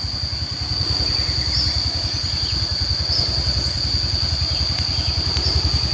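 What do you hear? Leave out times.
A steady high-pitched insect drone that holds one pitch throughout, over a continuous low rumble.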